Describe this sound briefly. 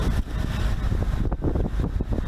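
Fishing boat running at sea: a steady low rumble of the engine mixed with wind buffeting the microphone and water rushing along the hull.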